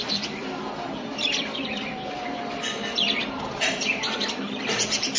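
A group of budgerigars chattering and chirping, with a quick run of loud chirps near the end.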